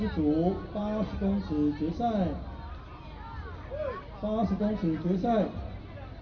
金峰鄉正興介達國小, Taitung County - Walking around the school
School and community residents sports competition, Cheer cheers